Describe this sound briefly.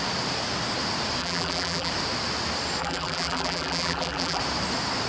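Insects trilling in a steady, unbroken high-pitched drone over constant outdoor background noise.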